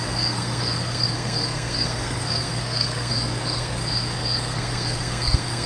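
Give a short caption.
Crickets chirping.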